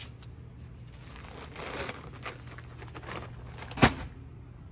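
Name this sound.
bags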